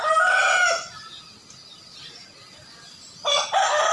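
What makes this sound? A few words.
rooster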